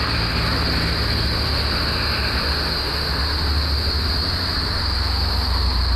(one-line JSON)
{"title": "內山公路, Longtan Dist., Taoyuan City - Next to the road", "date": "2017-07-25 06:34:00", "description": "Next to the road, Traffic sound, Cicadas", "latitude": "24.83", "longitude": "121.20", "altitude": "277", "timezone": "Asia/Taipei"}